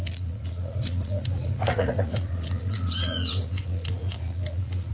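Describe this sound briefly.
Pruning shears snipping through the roots of a root ball, a scattered series of sharp clicks over a steady low hum. Birds call during this.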